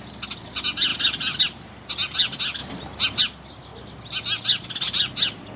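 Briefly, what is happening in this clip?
Small songbirds chirping.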